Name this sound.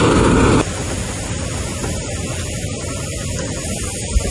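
gas torch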